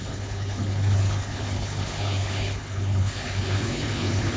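Diesel locomotive engine running steadily at low revs, a low hum that wavers slightly.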